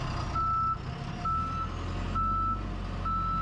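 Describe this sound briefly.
John Deere 310L EP loader backhoe's 69 hp Tier 4 diesel running as the machine is driven about.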